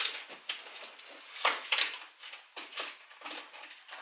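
Cardboard shipping box being handled and opened by hand: rustling and scraping of cardboard, with two sharp, louder snaps about halfway through.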